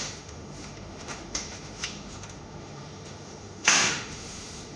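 Crib parts being handled and fitted together during assembly: a few light clicks and taps, then one louder knock with a brief rattle about three and a half seconds in.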